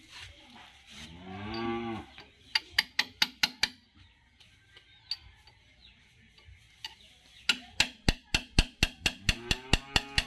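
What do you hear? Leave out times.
Hammer blows on a steel punch held against the PTO shaft seal in a John Deere tractor's rear housing.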